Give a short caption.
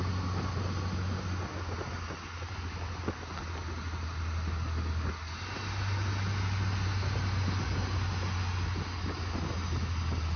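Triumph Spitfire's four-cylinder engine running on a road test of its freshly rebuilt gearbox and overdrive.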